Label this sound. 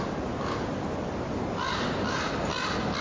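crow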